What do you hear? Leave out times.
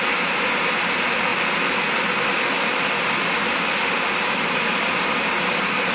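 A kettle heating water.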